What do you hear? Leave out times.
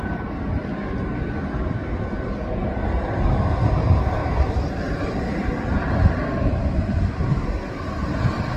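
Aircraft noise on an airport apron: a steady high whine from parked airliners, over a rough, uneven low rumble.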